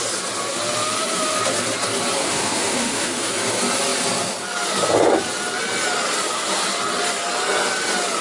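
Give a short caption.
Corded 7-inch variable-speed rotary polisher/sander spinning a 6-inch orange nylon-bristle abrasive cup brush against rusty, painted sheet steel, scrubbing the engine bay down for paint prep. The motor whine wavers up and down as the brush is pressed into the metal, with a few brief knocks as it catches.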